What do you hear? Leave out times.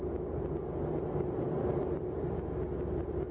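Steady airliner cabin noise in cruise: engine and airflow drone with a constant hum, unchanging throughout.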